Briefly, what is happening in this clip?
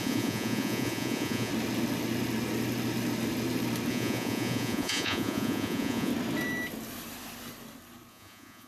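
Water boiling in a stainless steel pot with fried tofu pouches in it: a steady bubbling hiss over a low hum. A loud sharp clack comes a little before the boiling stops.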